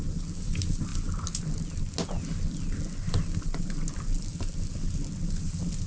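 Open wood fire crackling under a flatbread griddle, with a few sharp pops scattered through a steady low rumble.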